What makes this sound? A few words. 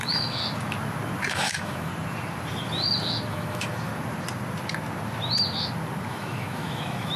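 bird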